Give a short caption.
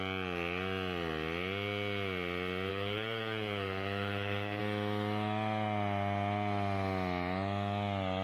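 Two-stroke chainsaw running under load as it cuts lengthwise through a felled oil palm trunk, its engine pitch rising and dipping as the chain bites into the wood.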